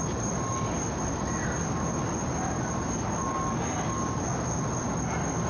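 Evening chorus of crickets chirring in one steady, high-pitched trill, with a fainter lower chirp repeating a little more than once a second behind it.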